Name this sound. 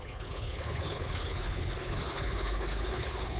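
machinery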